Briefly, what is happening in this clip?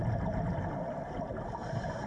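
Scuba diver breathing through a regulator, heard underwater. Several slow breath cycles alternate between a hissing inhale and a longer gurgling rush of exhaled bubbles, over a steady hum.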